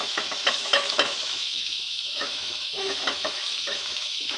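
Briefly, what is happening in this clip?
Flour roasting in oil in a nonstick frying pan, the first stage of a white-sauce roux, with a steady sizzle.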